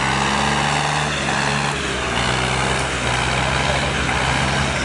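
Two diesel tractor engines, a Swaraj and a Sonalika, running hard under heavy load as they pull against each other in a tug-of-war, a loud steady drone.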